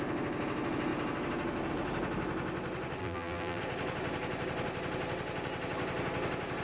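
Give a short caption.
Canal trip boat's inboard engine running under way, a loud, fast, even chugging beat that holds steady throughout.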